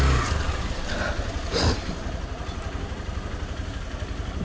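Hero motorcycle engine running slowly with a steady low pulse. It opens under a loud, steady low drone that stops about half a second in, and there is one brief knock a little under two seconds in.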